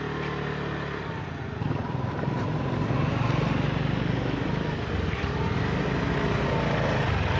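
Small step-through motorbike engines running, getting louder about one and a half seconds in.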